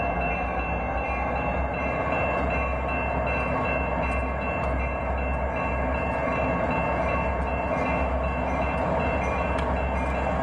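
Approaching diesel freight locomotives, EMD SD60I and SD60Ms: a steady low engine rumble with several steady high tones over it.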